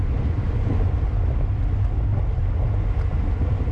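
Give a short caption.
Wind rushing over the microphone of a camera on a moving bicycle: a steady, loud, low rumble with no break.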